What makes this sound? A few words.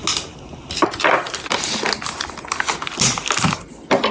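plastic packaging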